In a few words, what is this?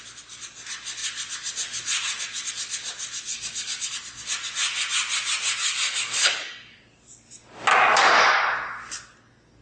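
hand finishing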